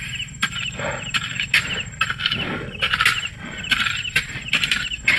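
Hoes striking and scraping loose gravelly soil, a short stroke roughly every half second, over a steady chorus of night insects chirping.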